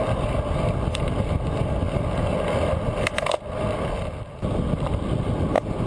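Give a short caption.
Steady rushing wind and tyre-on-road noise picked up by a GoPro camera mounted on a road bike ridden at speed, with scattered small clicks.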